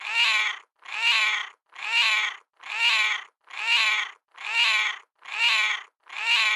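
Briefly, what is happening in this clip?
A hungry cat meowing over and over.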